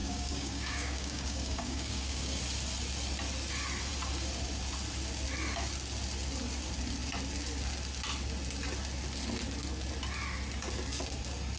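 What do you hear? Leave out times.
Stuffed spiny gourd (kantoli) halves shallow-frying in oil in a non-stick pan give a steady sizzle. Scattered sharp clicks come from steel tongs tapping the pan as the pieces are lifted out.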